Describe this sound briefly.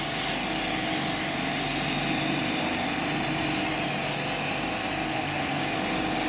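Steady hiss of a glassworking gas torch flame melting clear glass rods, with a steady tone running under it.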